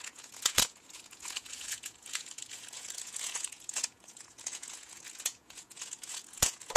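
Plastic packaging around a Nendoroid figure's display stand crinkling and rustling as it is handled and opened. Sharp plastic clicks come about half a second in and three times near the end.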